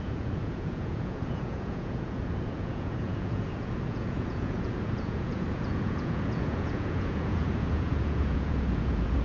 warns, skarl: small forest - the city, the country & me: trees swaying in the wind
stormy day (force 7), trees swaying in the wind, cars driving over cattle grid
the city, the country & me: june 24, 2013
24 June, 17:11